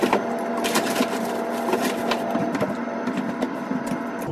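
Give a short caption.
Groceries being put away into a freezer: frequent small knocks, clicks and rustles of packages over a steady hum.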